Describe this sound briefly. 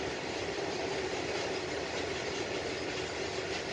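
Indian Railways train running at speed: steady rumble and rolling wheel noise on the track.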